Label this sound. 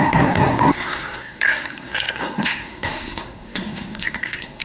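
cleaver chopping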